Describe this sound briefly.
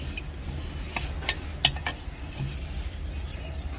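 Sharp metal clicks and taps from hand tools working on a rusty revolver frame clamped in a bench vise.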